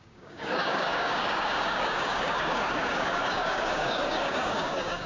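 Studio audience laughing, breaking out suddenly just under a second in, holding steady and beginning to die away near the end.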